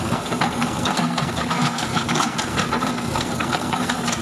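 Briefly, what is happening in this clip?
JCB 3DX backhoe loader's four-cylinder diesel engine running steadily under load while the backhoe bucket digs into loose soil.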